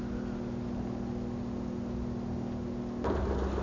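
Steady low machine hum with a few steady pitched tones. About three seconds in it changes abruptly to a louder low rumble.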